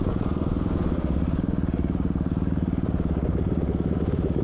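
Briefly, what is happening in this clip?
Dirt bike engine running steadily at low revs, with a fast even pulse, as it climbs a trail.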